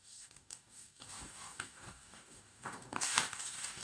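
Paper rustling and soft handling clicks as a large picture-book page is turned, loudest about three seconds in.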